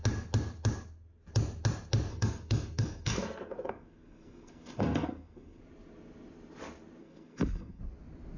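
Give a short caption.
Hammer blows driving the main bearing shells out of a Suzuki SV650 crankcase half.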